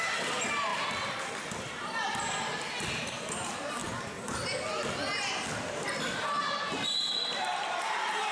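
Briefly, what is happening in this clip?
Basketball bouncing on a hardwood gym floor during live play, under shouting voices of players and spectators echoing in a gymnasium.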